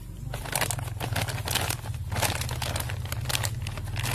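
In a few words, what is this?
plastic bag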